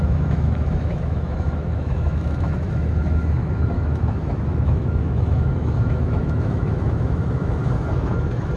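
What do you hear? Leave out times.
Steady engine and road noise of motor scooters riding along a rough lane, mixed with a passenger train's coaches rolling alongside on the track.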